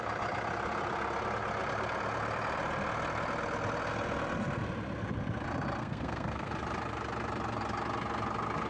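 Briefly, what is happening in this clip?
Zetor Proxima tractor's diesel engine running steadily.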